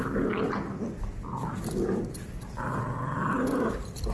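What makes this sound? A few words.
dog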